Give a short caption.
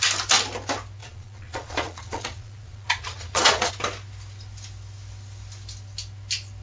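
Plastic toy packaging and hard plastic action figures being handled and pried at: irregular clicks, taps and crinkly rustles coming in clusters. A steady low electrical hum runs underneath.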